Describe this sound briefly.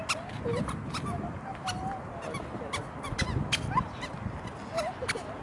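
Toddlers' small shoes stepping on wet paving: light, irregular clicks with faint short squeaks between them.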